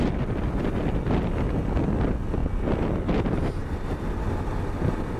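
Wind buffeting the microphone of a motorcycle rider at speed, with the bike's engine running steadily underneath.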